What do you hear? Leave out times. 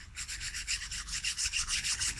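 Fingers rubbing a paper strip flat onto cardstock.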